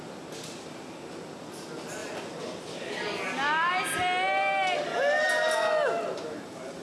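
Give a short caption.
Glassblowing studio noise: a steady furnace and glory hole roar under occasional sharp metal clinks of hand tools, with people's voices calling out in bursts.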